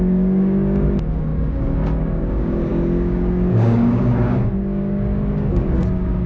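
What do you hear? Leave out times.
In-car onboard sound of a VW Golf 7.5 GTI TCR's turbocharged four-cylinder engine driven hard, its revs climbing and dropping through gear changes over wind and tyre noise.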